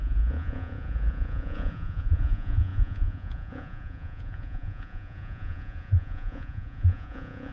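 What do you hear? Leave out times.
Enduro motorcycle engine idling.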